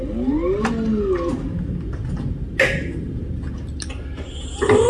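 Electric motor of a Multi Mover XL trailer mover whining in short inching pulses. A brief run at the start rises and falls in pitch within about a second. There is a sharp click a little past halfway, and near the end the motor spools up again and holds a steady whine.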